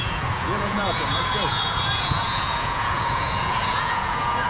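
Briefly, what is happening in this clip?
Busy indoor volleyball hall: many voices talking and calling across the courts, with volleyballs being hit and bouncing on the hard court floor at intervals.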